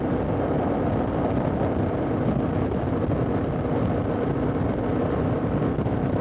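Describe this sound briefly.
Yamaha Ténéré 700's 689 cc parallel-twin engine running under way, with wind and road noise.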